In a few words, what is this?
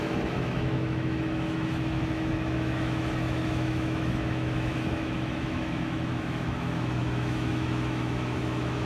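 windrower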